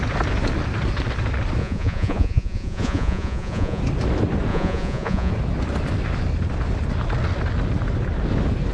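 Wind buffeting a helmet-mounted camera microphone on a fast downhill mountain-bike descent, with a constant clatter of tyres and bike over dry, rough dirt track. The rattle eases briefly about two seconds in.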